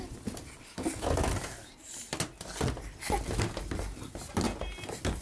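Latex balloons being grabbed and mouthed by a baby: scattered soft thumps, knocks and rubbing rustles.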